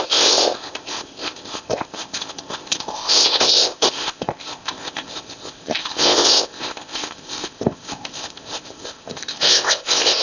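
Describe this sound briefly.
Close-up crunching bites into a slice of watermelon taken right down near the rind, with chewing between them.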